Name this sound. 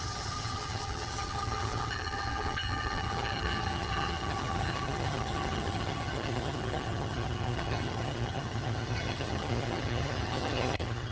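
freight train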